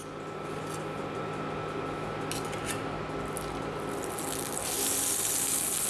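Butter sizzling as it melts into hot olive oil in a stainless steel frying pan. The sizzle starts as the butter goes in and grows louder about four and a half seconds in, with a couple of light clicks of a utensil against the pan.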